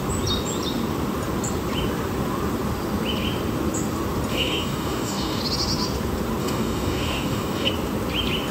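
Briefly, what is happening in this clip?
Small songbirds calling.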